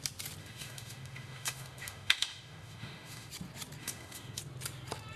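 Large knife blade knocking into and splitting a bamboo pole into thin strips: a run of irregular sharp clicks and cracks, the loudest about two seconds in.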